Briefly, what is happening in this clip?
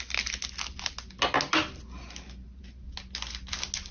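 Small plastic drill bag crinkling and rustling, mixed with light clicks of small plastic storage pots and a drill tray being handled.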